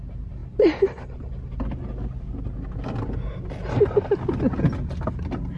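A dog scrambling about on car seats, with rustling and a few short whimpers, over the low steady hum of the car's running engine.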